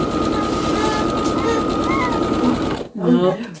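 Brother electric sewing machine running steadily, stitching a scant quarter-inch seam through fabric, then stopping abruptly about three seconds in.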